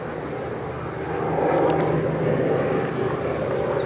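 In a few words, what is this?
engine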